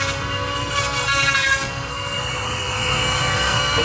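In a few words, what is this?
power tool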